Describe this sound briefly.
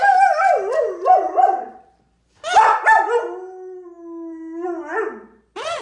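A German Shepherd whining and howling in a string of bursts: drawn-out howls that slide down in pitch, mixed with short high yips. Each burst breaks off suddenly.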